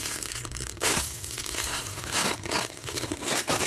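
Clear plastic bag crinkling and crackling as hands squeeze a foam cake-roll squishy inside it, in a series of loud rustling bursts that come quicker near the end.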